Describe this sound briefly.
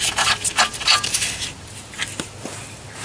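Irregular metallic clicks and taps of a hand wrench and socket working on bolts under the car.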